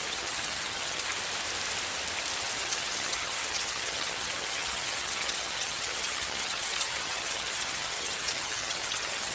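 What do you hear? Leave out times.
Steady heavy rain.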